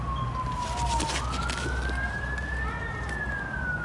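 Emergency vehicle siren wailing in slow glides: its pitch falls, rises again about one and a half seconds in, and falls once more, over a low steady rumble.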